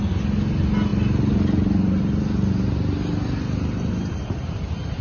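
Road traffic: a motor vehicle's engine passes close by, growing louder for about two seconds and then fading, over a steady low rumble of traffic.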